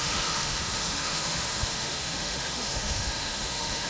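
Steam train running, a steady hiss of steam over a low rumble.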